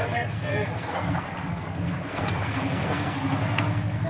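A boat's engine running steadily, with water rushing and splashing along the hull. A voice is heard briefly in the first second.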